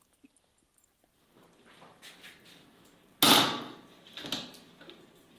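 Metal tray and glass jars under roast chickens being handled: two loud, sudden knocks about two seconds apart, each dying away quickly, with quieter clinks and handling noise between them.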